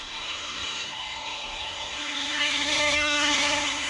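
Small electric RC speedboat's motor and propeller running at speed, a steady high whine. It grows louder as the boat runs in close, peaking about three seconds in, then eases off.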